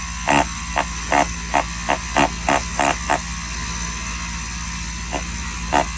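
Mast Archer rotary tattoo pen fitted with a ballpoint pen cartridge, buzzing against paper in short dabs as it makes dots. There are about nine quick dabs, a pause of a couple of seconds, then several more near the end, over a steady low hum.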